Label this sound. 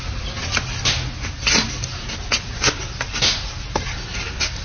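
hoof trimming blade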